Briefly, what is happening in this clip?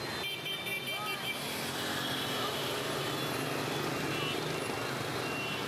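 Busy street traffic, mostly motorbikes and scooters with some cars, running steadily.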